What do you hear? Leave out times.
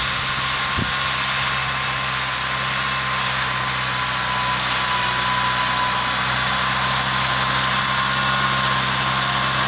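Farmall Cub tractor's four-cylinder engine running steadily as it pulls a plow through the soil.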